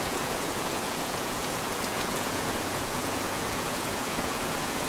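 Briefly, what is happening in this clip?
Steady rain falling on a flysheet tarp shelter, a dense, even hiss.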